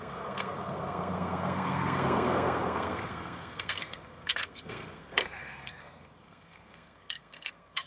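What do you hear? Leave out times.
Scattered metal clicks and clinks of a breaker bar and socket on the front brake caliper bracket bolts as they are broken loose.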